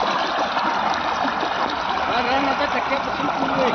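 Irrigation water from a tractor-driven PTO pump flowing across a field in a steady rush.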